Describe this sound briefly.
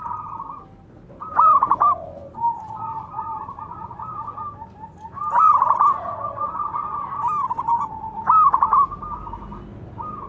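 Zebra doves cooing again and again: quick runs of staccato cooing notes, with one bird's phrases overlapping and answering another's, and short pauses between bouts.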